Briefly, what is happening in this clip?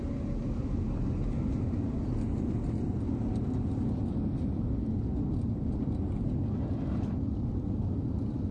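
Cabin noise of a Boeing 787-9 on take-off: a deep, loud jet engine and airframe rumble.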